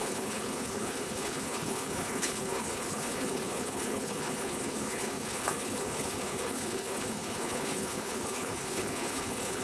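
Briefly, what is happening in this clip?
Steady mechanical hum of a running fan-like machine, with a few light metallic clicks from parts being handled on the bench.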